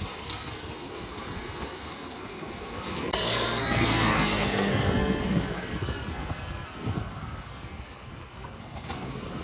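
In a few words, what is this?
engine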